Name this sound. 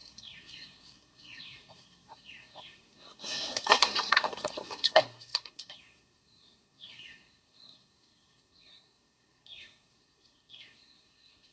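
bird wings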